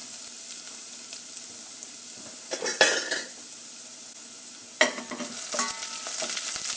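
Minced garlic sizzling steadily in hot olive oil in a stainless steel saucepan, with louder scrapes from a wooden spoon stirring it about three and five seconds in.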